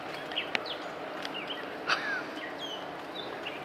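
Wild birds chirping outdoors: several short calls and one falling whistle over a steady background hiss. Two sharp clicks, about a second in and near the middle, stand out as the loudest sounds.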